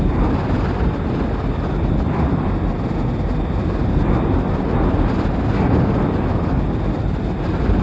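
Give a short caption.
Dark ambient drone: a dense, steady rumbling wash of noise made from processed field recordings of car assembly plant machinery, with small swells in level.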